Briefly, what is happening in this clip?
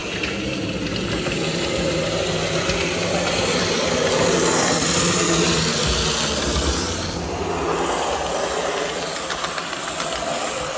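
Lima OO gauge model GWR railcar running on the layout track: the motor bogie whirring and the wheels rumbling on the rails, swelling and fading in loudness as it goes round, running smoothly after its repair.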